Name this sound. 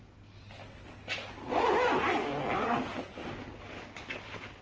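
zipper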